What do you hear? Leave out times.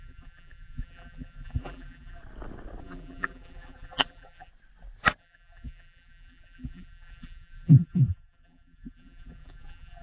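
Underwater sound picked up by a diver's camera in a kelp forest: a muffled low crackle and knocking with scattered sharp clicks.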